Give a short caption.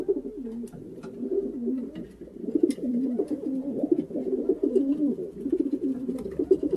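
Rock pigeons cooing over and over in low, wavering coos.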